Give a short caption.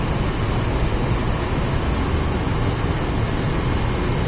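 Steady roar of an airliner's engines and rushing air, heard from inside the passenger cabin during the descent to land.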